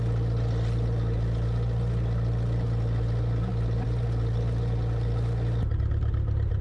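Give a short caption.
A vehicle engine running steadily and loud, close up, while seed is broadcast.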